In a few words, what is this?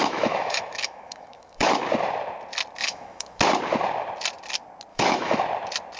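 shotgun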